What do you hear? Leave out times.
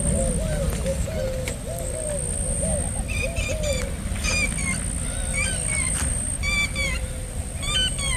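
Waterfowl calling steadily on a lake, a chorus of quick repeated honking calls.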